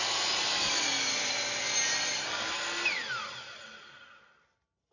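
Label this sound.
miter saw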